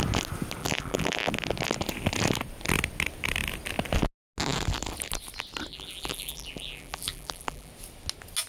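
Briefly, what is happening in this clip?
Footsteps through dry undergrowth.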